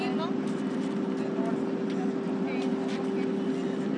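A steady low mechanical hum, several held tones with a noisy rumble under them, running without change beneath scattered faint voices.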